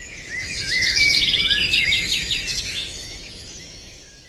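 Birdsong: several small birds chirping and trilling over one another, with quick rising and falling calls. It fades in, then fades out.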